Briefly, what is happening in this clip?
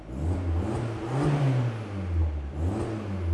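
Abarth 500's turbocharged 1.4 four-cylinder engine revved repeatedly.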